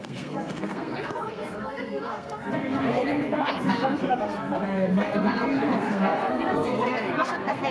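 Many voices talking over one another in a large room: workshop participants chattering in small-group discussions around tables. It grows louder about three seconds in.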